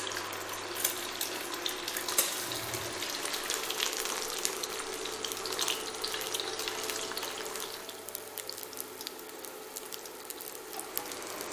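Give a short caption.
Eggs frying in oil in a wok, a steady sizzle with scattered clicks and scrapes of chopsticks and a wooden spatula against the pan.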